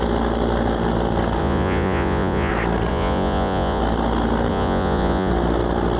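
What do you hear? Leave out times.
ScoutZero electric paramotor's motor and propeller running steadily in flight, a continuous hum with several pitches over a rushing hiss.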